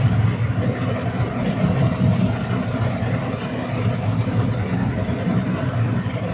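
Center-console boat's engine running steadily at slow speed, a low, even rumble.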